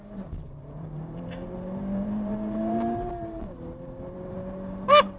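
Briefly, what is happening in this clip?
Honda Civic Type R's 2.0-litre turbocharged four-cylinder engine accelerating flat out from a standstill, heard inside the cabin.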